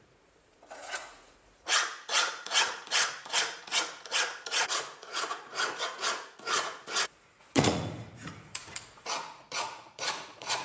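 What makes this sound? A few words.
file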